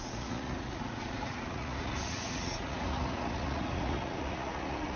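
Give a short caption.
Scania K230UB city bus's five-cylinder diesel engine running as the bus pulls in close and slows to a stop, growing louder. Three short hisses of air from its air brakes.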